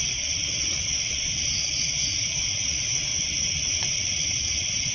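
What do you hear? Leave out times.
Night insects, crickets and the like, chirring in a steady high chorus over a low rumble.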